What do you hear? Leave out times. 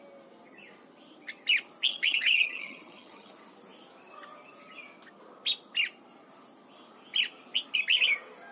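Red-whiskered bulbul singing.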